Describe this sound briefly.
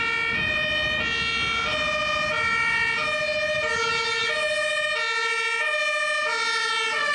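German two-tone emergency siren (Martinshorn) on a fire brigade rescue ambulance, switching evenly back and forth between two pitches.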